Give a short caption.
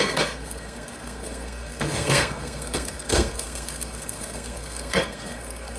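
Kitchen clatter of cookware being handled.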